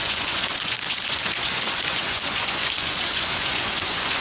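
Heavy rain: a steady hiss made of many fine drop patters.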